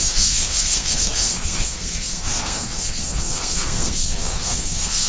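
A chalkboard duster rubbing chalk off a chalkboard in rapid, repeated back-and-forth strokes: a dry rubbing that goes on without a break.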